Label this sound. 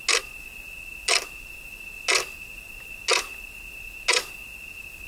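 clock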